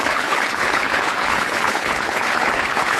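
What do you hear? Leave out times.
Audience applause: many hands clapping at once in a dense, steady wash of claps.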